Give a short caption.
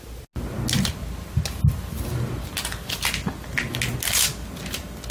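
An orange-and-white cat squirming on its back on a wooden floor, its claws and fur making faint, irregular clicks and scuffs against the boards.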